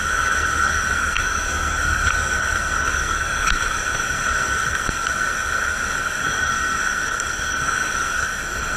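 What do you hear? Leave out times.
Small open tour boat moving slowly into a sea cave: water sloshing against the hull and the rock, over a steady high hum, with a few sharp knocks.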